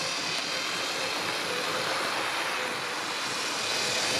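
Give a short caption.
H0-scale model train, a DR class 120 diesel locomotive model hauling long container wagons, running along the layout track: a steady electric-motor whine over wheel-on-rail rumble.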